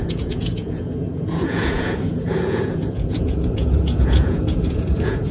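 A wooden stamp pressed and worked into damp, sandy excavator clay by hand, making a run of faint gritty crunches and scrapes.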